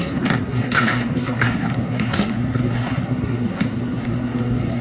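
Paper cutouts and tape being handled close to the microphone, with scattered light rustles and clicks over a steady low hum.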